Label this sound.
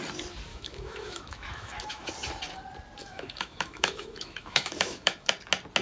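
spoon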